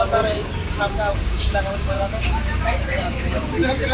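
Indistinct voices of people talking, over a low, steady rumble.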